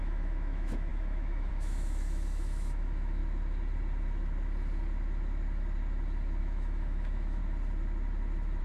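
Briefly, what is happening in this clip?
The diesel engine of a 2003 Pierce Dash fire truck runs steadily.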